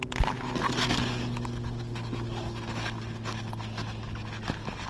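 Handling noise from a camera being picked up and set up, with scattered knocks, clicks and rubbing, over a steady low hum.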